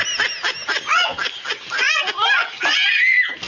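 Children laughing loudly, high-pitched and broken into short peals.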